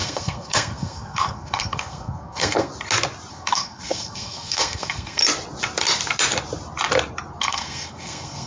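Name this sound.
rifle bolt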